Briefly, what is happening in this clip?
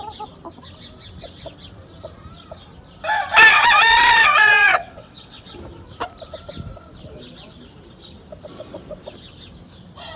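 Gamecocks crowing.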